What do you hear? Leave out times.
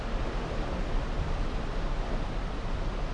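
Steady rushing of water churned up by a cruise ship's thrusters as the ship pulls away from its pier, with a deep rumble underneath.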